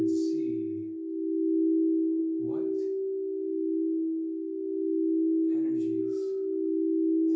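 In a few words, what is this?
singing bowl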